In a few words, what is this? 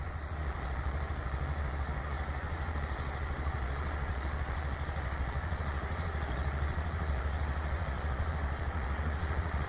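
crickets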